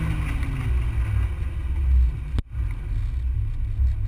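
Toyota Corolla GTS engine and wind rush, heard on a camera mounted outside the car by the front wheel, with the engine note falling as the car slows. A sharp click comes about two and a half seconds in, with a momentary dropout.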